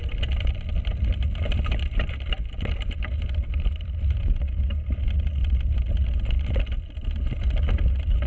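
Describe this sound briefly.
Mountain bike riding over a frozen, bumpy grass trail, heard from a handlebar-mounted action camera: wind buffets the microphone in a steady low rumble, and the Schwalbe Smart Sam 29x2.1 tyres roll over the ground among many small knocks and rattles from the bike.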